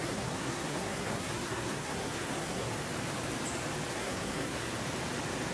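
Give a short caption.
Steady rush of a small waterfall.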